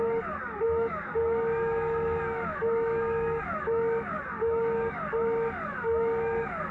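Underwater scooter's motor heard through the water, whining in rising and falling pitch sweeps, with a steady tone that cuts in and out about eight times.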